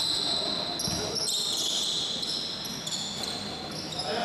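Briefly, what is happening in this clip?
Indoor basketball game: a ball bouncing on a hardwood court, sneakers squeaking in short high chirps, and players' indistinct shouts, all echoing in a large gym hall.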